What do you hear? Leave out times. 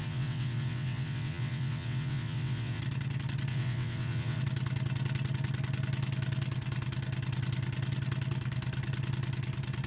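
Yamaha V Star 950's air-cooled V-twin idling steadily through its exhaust.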